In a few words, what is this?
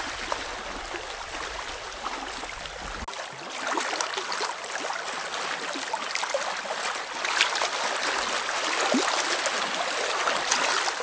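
waves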